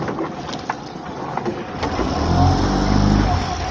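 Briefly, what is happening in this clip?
Small fishing boat running under way.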